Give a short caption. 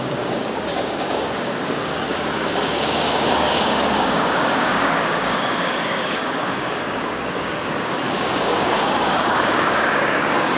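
Steady rolling noise of a bicycle ridden along a tarmac road: tyre rumble and a continuous rattle, with no clear breaks.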